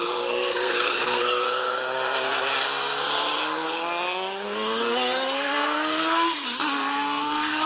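Messenger MX1 F1000 race car's 1000 cc motorcycle engine at full throttle, pulling away down the road, its pitch climbing steadily through the gears. The note drops briefly at an upshift about six seconds in and again just before the end.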